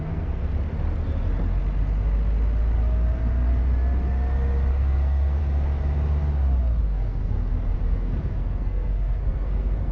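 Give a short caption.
Car driving through city streets: steady road and engine rumble.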